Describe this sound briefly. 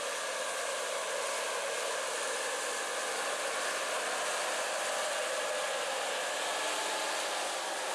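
Case IH Steiger 370HD's six-cylinder turbocharged diesel engine working steadily under load while pulling a disk ripper through corn stalks, with the noise of the tillage tool in the soil.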